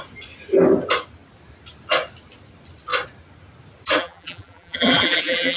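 Scattered light clicks and taps as a small 1:60 scale model car is handled and turned over in the fingers, with a soft hiss lasting about a second near the end.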